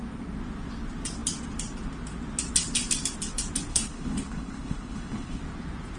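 Cats at play with a feather wand toy: a quick run of light clicks and taps, about a dozen, bunched in the middle, over a quiet room hum.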